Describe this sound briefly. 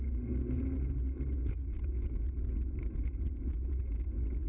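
Steady wind buffeting on a bicycle-mounted camera's microphone, with tyre and road rumble as the bike rolls along.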